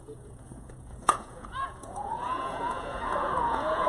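A fastpitch softball bat hitting the pitched ball once, a single sharp crack about a second in, followed by spectators and players shouting and cheering, growing louder.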